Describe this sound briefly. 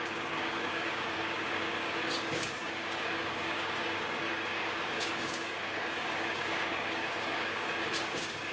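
CNC wire straightening and cutting machine running: a steady loud mechanical hum as the wire is fed and straightened.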